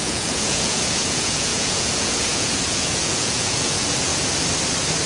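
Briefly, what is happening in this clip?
A waterfall of about 30 m, heard close up from behind the falling water, making a loud, steady, unbroken rush.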